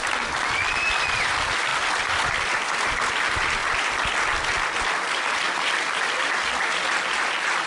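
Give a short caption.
A large audience applauding in a hall, a dense, steady clapping that starts right after the speaker's last words and keeps going.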